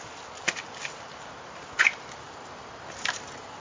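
A small front-drive recumbent trike being pedalled over concrete: three short, sharp clicks, evenly spaced about 1.3 seconds apart, over a steady background hiss.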